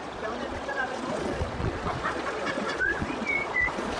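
Shallow river running over stones, a steady rush of water, with a few short high chirps in the last second or so.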